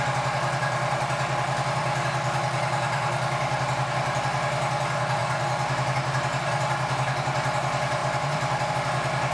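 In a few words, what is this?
motorcycle engine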